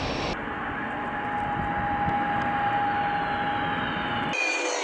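Fighter jet engines: a steady rush of jet noise that changes abruptly about half a second in to a steady high whine over the roar, then changes again near the end to whines falling in pitch.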